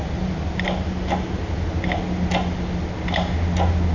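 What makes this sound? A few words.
hydraulic press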